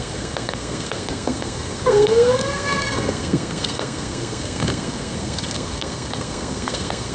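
Newborn kitten suckling from a feeding bottle: faint, wet clicks of sucking a few times a second. About two seconds in, it gives one drawn-out mew that dips and then rises slightly.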